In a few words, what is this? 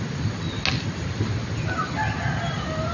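rooster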